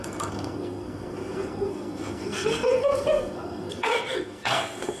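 A young woman coughing twice in quick succession, about three and a half seconds in, after tasting dry chicken seasoning. A few short muffled vocal sounds come a little before the coughs.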